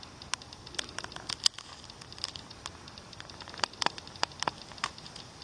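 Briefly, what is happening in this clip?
Camera handling noise: scattered clusters of sharp clicks and rustles over a steady hiss with a faint low hum.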